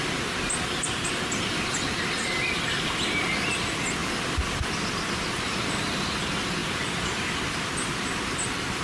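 Steady outdoor ambience hiss with faint, short, very high chirps scattered through it. About four and a half seconds in come two brief low thumps in quick succession.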